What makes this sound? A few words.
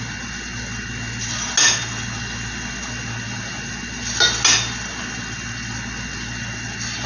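cookware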